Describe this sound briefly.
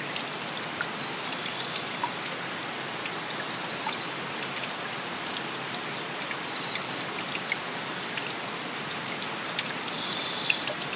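Steady wash of rain and running water.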